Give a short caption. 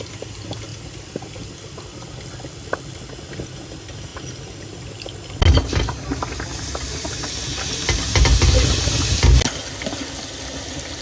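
Chili sate sauce, chopped chillies in oil, sizzling gently in a frying pan while being stirred with chopsticks.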